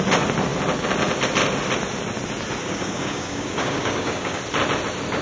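Space Shuttle Columbia's solid rocket boosters and main engines during ascent: a steady, noisy rumble that slowly fades as the shuttle climbs away.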